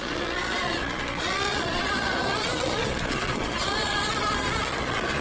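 Alta Redshift MXR electric dirt bike under way, its drive whining from the chain and sprockets, the pitch wavering up and down with the throttle.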